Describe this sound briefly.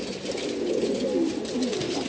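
Domestic pigeons cooing continuously, several calls overlapping, with scattered light clicks.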